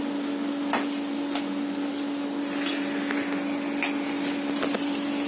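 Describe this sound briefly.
Oil sizzling steadily as batter-coated water lily flower fritters deep-fry in a steel kadai, over a steady low hum. Several sharp clicks of the metal slotted spoon against the pan as the fritters are turned.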